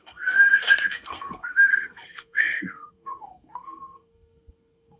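A person whistling a few short notes, some held level and the last ones sliding down in pitch, with a faint steady hum underneath.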